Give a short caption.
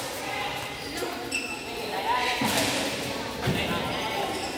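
Voices talking in a large, echoing badminton hall, with scattered sharp knocks and thuds from rackets, shuttlecocks and feet at irregular intervals.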